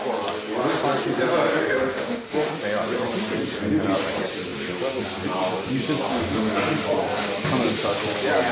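Hand wet-sanding of a day-old glass fiber reinforced concrete (GFRC) surface with wet-dry sandpaper: a steady rubbing hiss that is strongest near the end and stops just before it, under people talking.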